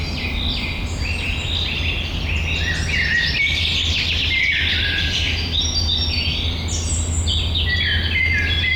Soundscapes > Nature
AMB FOREST, DISTANT TRAFFIC, EARLY MORNING [stereo]
Early morning recording on the 2nd of June, in the forest near Ivancea.
birds, birdsong, field-recording, forest, moldova, nature, summer